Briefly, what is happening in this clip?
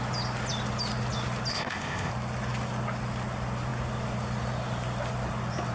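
A steady low hum of a distant motor.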